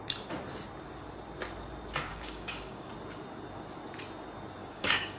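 Eating at a table by hand: scattered small clicks and taps of ceramic plates and a metal spoon, with one louder, short sharp sound about five seconds in.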